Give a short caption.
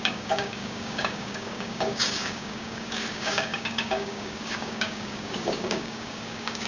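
Scattered faint clicks and light taps of a glass sight-glass tube being handled against a boiler's brass gauge valves.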